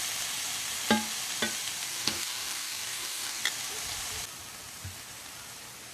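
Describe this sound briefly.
Strips of raw beef sizzling on a hot steel griddle plate, with metal tongs clicking and scraping on the steel as they spread the meat out.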